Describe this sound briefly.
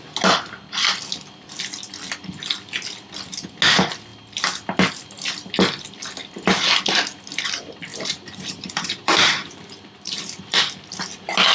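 Raw lamb mince being mixed and squashed in a steel pot.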